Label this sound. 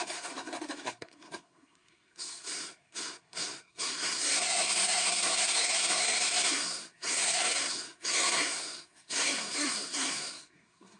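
power tools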